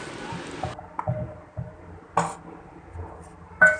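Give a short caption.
Stainless steel bowls clinking and ringing.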